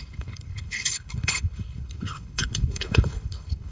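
Stainless steel camp cup and metal lid being handled: a few scattered light clinks and scrapes of metal on metal.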